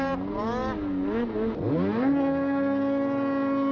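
Ski-Doo Summit snowmobile's two-stroke engine running hard through deep snow: revs rise and fall a few times, drop sharply about two seconds in, then climb back and hold steady at high revs.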